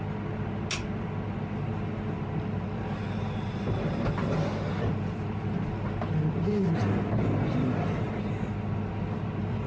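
A few knocks and clicks of a microwave oven being set in place on a kitchen counter and its control panel handled. The loudest knock comes a little past seven seconds in.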